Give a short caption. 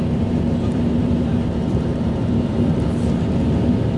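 Steady cabin noise of an Airbus A321 in flight: the drone of its jet engines and the rush of air over the fuselage, with a constant low hum.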